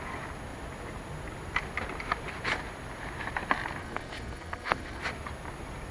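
Low steady hiss from a small camera microphone lying still in the grass, with a short click at the start and a few faint scattered ticks; the quadcopter's motors are not running.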